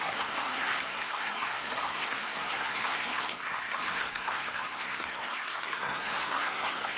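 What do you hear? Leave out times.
Whole fish deep-frying in hot oil in a frying pan.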